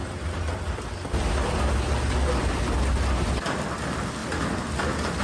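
Steady rain falling, a dense even hiss of drops, with a low rumble underneath that swells through the middle.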